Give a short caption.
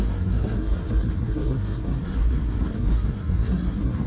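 Freight train of empty bulkhead flatcars rolling past on steel wheels, a steady rumble of wheels on rail.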